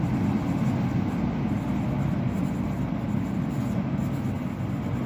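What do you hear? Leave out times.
Pencil scratching on notebook paper while words are written by hand, over a faint steady room hiss and hum.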